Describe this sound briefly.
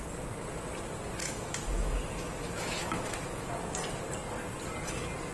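A few faint, light clicks of metal tongs against a wire-mesh strainer holding fried taro cakes, over near silence.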